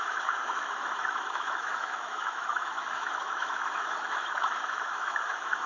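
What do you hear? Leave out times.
Steady, even rushing noise, like running water, with no clear bird calls.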